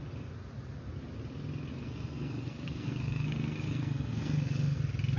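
Street traffic: a car engine growing louder as it approaches and passes close by, loudest about four and a half seconds in.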